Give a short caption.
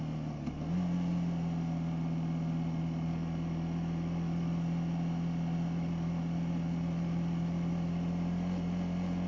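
Suzuki Gixxer SF 250's single-cylinder engine pulling steadily under way, heard from the rider's seat.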